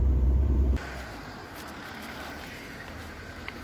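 Low rumble of a moving car heard from inside the cabin, cut off abruptly about a second in. After it comes a much quieter steady background hiss with a few faint clicks.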